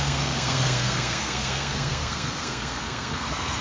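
Road traffic on a wet street: tyres hissing on the wet pavement under a steady low engine hum, which eases off about two seconds in.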